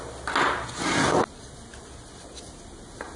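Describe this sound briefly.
Pencil scratching on a pine board as it traces around the edge of a wooden bracket, in short strokes that grow louder.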